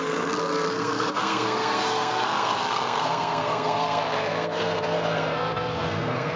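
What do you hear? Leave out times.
Off-road 4x4 engine revving hard under load while climbing a sand dune, the revs wavering up and down.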